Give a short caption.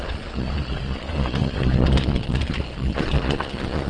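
Mountain bike rolling down a dirt singletrack, heard from the bike itself: tyre noise on the dirt with many small knocks and rattles from the bike over bumps, and wind buffeting the microphone.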